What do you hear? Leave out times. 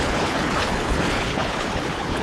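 Wind blowing across the microphone over the steady wash of water around a sailboat under way in open water.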